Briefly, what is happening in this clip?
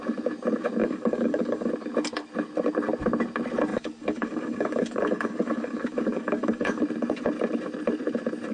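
Wire wool crackling and rustling as it is packed by hand into a Stirling engine's regenerator housing and pressed down with a metal rod. The crackling is dense and continuous, with many small clicks.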